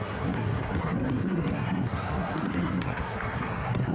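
Outdoor ambience dominated by wind buffeting the camera microphone, an unsteady low rumble, with faint voices and a few sharp ticks.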